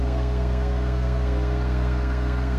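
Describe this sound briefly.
Mini excavator's diesel engine running at a steady speed, a constant low drone with a steady hum above it.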